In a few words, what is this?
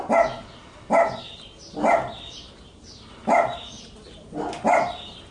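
dog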